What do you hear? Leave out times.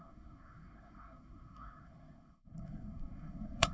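Many short bird calls repeat over and over, like a flock calling.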